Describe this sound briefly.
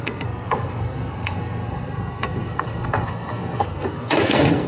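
Small clicks and scrapes of a screwdriver working the terminal screws of a control relay.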